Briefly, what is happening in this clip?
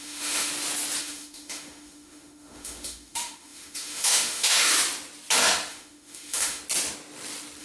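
Plastic bag crinkling and rustling as it is handled and rummaged through.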